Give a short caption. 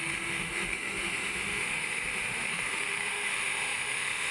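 A 2007 Honda CBR600RR's inline-four engine at racing speed, its pitch rising and falling over and over as the rider accelerates, shifts and rolls off through corners, under a steady loud rush of wind noise.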